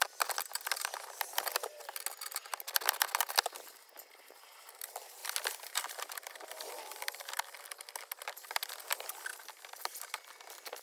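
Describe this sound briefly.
Sped-up sound of a ratchet and socket working the gateway module's 10 mm bolts and its plug-in harnesses: a fast, raised-pitch run of clicks, rattles and small metallic clatter.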